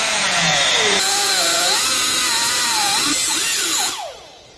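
Angle grinder with a cutoff wheel cutting into the steel clinch ring of a Dana 44 rear axle shaft bearing. Its pitch dips and wavers as the wheel bites into the cut, then it is let off about four seconds in and winds down.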